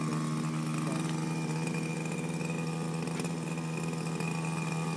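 Gas engine of a 26cc RC speedboat idling steadily out of the water, the boat propped on a block on shore.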